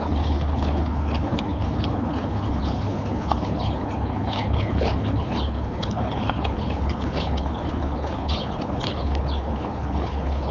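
Close mouth sounds of a person chewing grilled chicken: wet smacks and clicks, with grilled chicken being pulled apart by hand, over a steady low hum.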